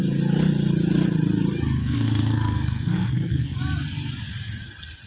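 Motorcycle engine running close by. It starts suddenly, drops in pitch about two seconds in, and fades away near the end.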